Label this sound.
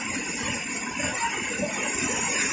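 waterfall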